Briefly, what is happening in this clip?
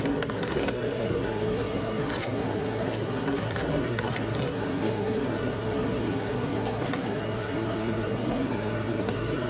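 LS compact tractor's diesel engine running steadily, driving the backhoe hydraulics as the bucket digs out a stump, with scattered knocks and clanks of the bucket striking soil and roots.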